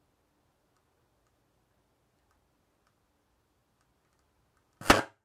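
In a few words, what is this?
amplifier component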